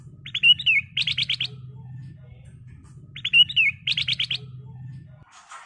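Ruby-throated bulbul singing the same short phrase twice, about three seconds apart: a few quick slurred whistled notes and then a rapid run of about six repeated notes. A low steady hum sits underneath and stops shortly before the end, followed by a brief rustle.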